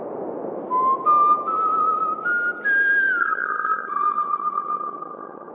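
Whistle-like, slightly wavering tones form a short tune of held notes that step up and down, with one downward slide in the middle, over a soft steady hiss. The notes stop about four and a half seconds in, leaving the hiss.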